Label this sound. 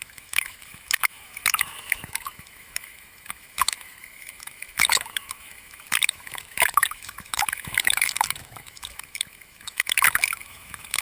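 water splashing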